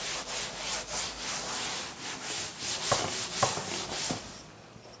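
A cloth being rubbed over a chalk blackboard to erase it: quick scrubbing strokes, about three a second, that stop about four and a half seconds in.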